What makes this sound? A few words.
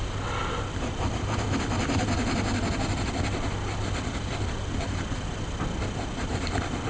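pen on paper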